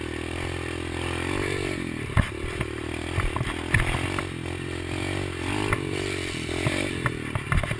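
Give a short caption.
Kawasaki KLX110 pit bike's small four-stroke single-cylinder engine running under load on a dirt trail, its pitch rising and falling over and over as the throttle is worked. Frequent knocks and clatter run through it.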